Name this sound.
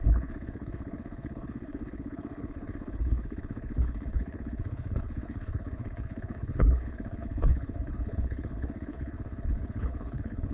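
dirt bike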